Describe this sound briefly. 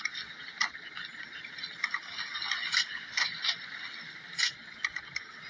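Splashing and scuffling in shallow water as spotted hyenas tear at a hippo, with irregular sharp clicks and snaps over a steady rushing noise.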